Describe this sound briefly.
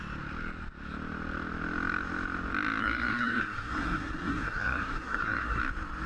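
450cc four-stroke motocross bike engine revving up and down repeatedly as the bike is ridden round a track, heard from an on-board action camera with steady wind rush and scattered knocks and rattles over the bumps.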